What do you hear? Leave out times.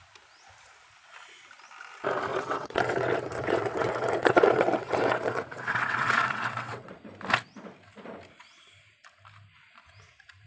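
Plastic toy car-carrier truck loaded with small die-cast cars being pushed across rough concrete.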